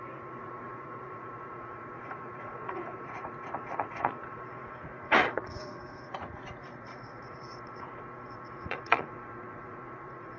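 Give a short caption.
Steady electrical hum with several fixed tones.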